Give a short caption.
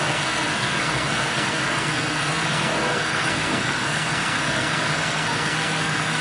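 Handling and pouring sounds as a jar of cooked soybeans is emptied into a countertop blender: several short clinks and knocks.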